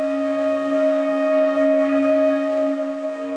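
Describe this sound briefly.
A soft rushing noise swells slowly out of silence.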